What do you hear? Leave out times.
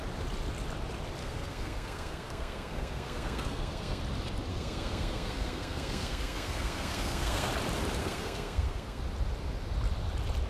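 Ocean surf washing and breaking around a person wading in shallow water, with wind buffeting the microphone as a steady low rumble.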